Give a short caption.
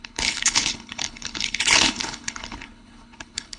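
Foil-lined plastic trading-card pack crinkling in the hands.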